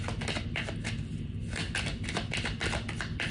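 Deck of tarot cards being shuffled by hand: a quick, irregular run of soft card clicks and flicks.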